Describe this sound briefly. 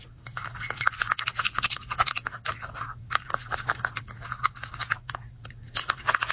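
A plastic spoon stirring thick lotion-and-shampoo slime in a glass bowl: rapid, continuous clicking and scraping.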